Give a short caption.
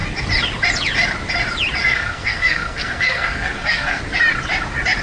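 Birds calling in a long chattering run of short, harsh notes.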